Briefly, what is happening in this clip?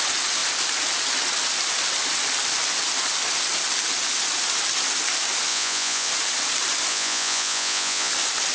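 Waterfall pouring down a rock face: a loud, steady rush of falling water that never breaks or changes.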